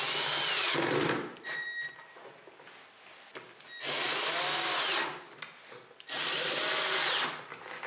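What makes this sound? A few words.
cordless drill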